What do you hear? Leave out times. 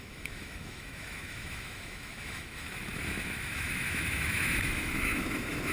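Steady rushing scrape of sliding on groomed snow while riding downhill, swelling louder several times as the edges bite into turns, with wind noise on the microphone.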